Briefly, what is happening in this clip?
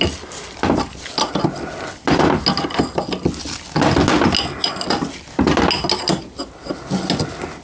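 Hand tools, locking pliers and a spanner, clinking and knocking against the iron body of a Sentinel steam waggon regulator valve as it is taken apart, in irregular metallic clanks.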